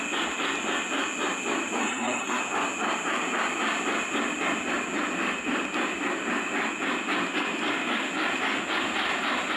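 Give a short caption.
Steam locomotive exhaust beating hard and fast, with overlapping beats from two dissimilar engines working upgrade in a drum-like double rhythm, along with hiss of steam.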